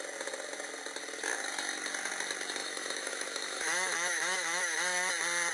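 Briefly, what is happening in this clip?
Stihl 066 chainsaw revving hard several times, its pitch climbing and falling with each rev, dropping back to lower, rougher running in between.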